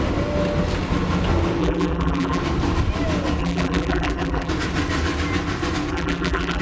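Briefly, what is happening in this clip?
Heritage train hauled by the steam locomotive 310 093 pulling out of the station, its old wooden carriages rolling past and away.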